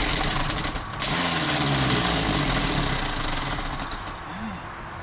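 A motor vehicle going by: a loud rush of noise with a low engine hum that swells about a second in, dips slightly in pitch, then fades away.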